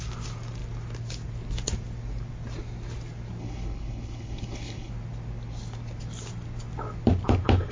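Soft plastic rustling as a trading card is sleeved and slid into a rigid plastic top loader, then a quick run of about four sharp clacks near the end as the hard plastic holder is set down on a stack of others. A steady low hum lies underneath.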